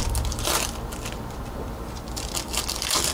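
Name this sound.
card pack wrapper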